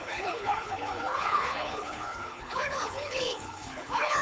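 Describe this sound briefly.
Many children's voices talking and calling out over one another, a busy continuous chatter with no single voice standing out.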